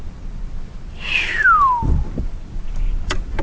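A single whistled note, gliding smoothly down in pitch over just under a second about halfway through, followed by a brief low rumble.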